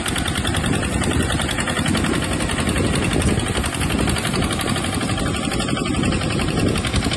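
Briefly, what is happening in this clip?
Single-cylinder diesel engine of a Kubota two-wheel walking tractor running under load as it pulls a rice-field sprayer rig. The sound swells and fades.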